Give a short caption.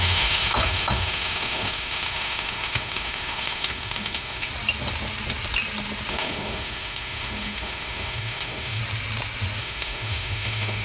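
Fresh squid sizzling in hot oil with garlic, ginger, onion and chili in a stainless steel wok, with a spatula scraping and knocking against the pan as it is stirred.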